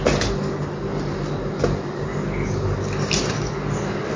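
Wet, freshly caught fish being shifted by hand in a sink: faint slippery squelches with a few light knocks.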